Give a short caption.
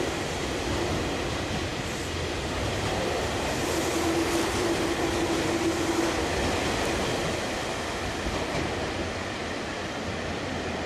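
Tokyu 8500 series electric train with field-chopper control pulling away.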